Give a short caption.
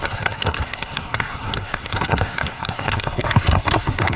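Bicycle rolling fast over a rough dirt forest trail: a steady rattle of many small knocks and clicks from the bike and its tyres on the ground, over a low rumble.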